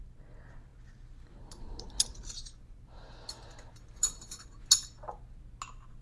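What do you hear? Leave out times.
Metal measuring spoons clinking and scraping against a small glass spice jar as ground spice is scooped and measured. Scattered single clinks.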